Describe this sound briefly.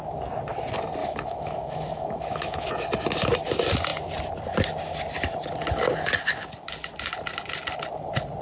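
Hands handling a hollow yellow plastic boot-shaped container and shaking small plastic sequins out of it.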